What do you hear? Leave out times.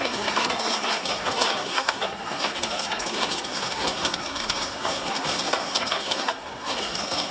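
Forestry mulcher head grinding through brush and small trees: a steady, dense rattling clatter of cutter teeth tearing into wood, with chips and debris flying.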